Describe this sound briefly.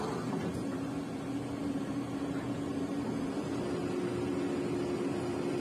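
Nakamura-Tome TMC 15 CNC turning center running its live-tool function: a steady machine hum.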